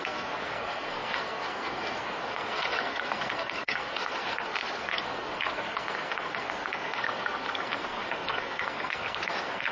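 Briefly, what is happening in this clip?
A badger foraging for peanuts on patio paving slabs: a scattered run of small irregular clicks and crunches as it eats and noses at a wooden feeder box, over a steady faint hiss and a thin high whine.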